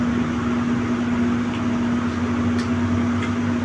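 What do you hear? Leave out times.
Steady mechanical hum with one constant low tone under a hiss. Over it come a few light clicks of chopsticks against a plastic food tray.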